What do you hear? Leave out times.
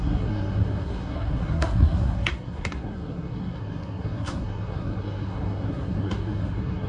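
Steady low background hum and rumble.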